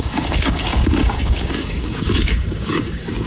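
White-tailed deer chewing a crunchy snack close up, a run of irregular crunches.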